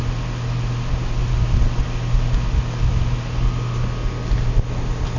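3.5-ton Lennox XC15 central air conditioner's outdoor condensing unit running at full output, compressor and condenser fan making a steady low hum. The unit, five years in the field, still runs quietly.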